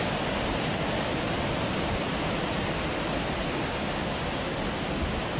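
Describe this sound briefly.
Steady, even hiss of outdoor background noise with no separate events.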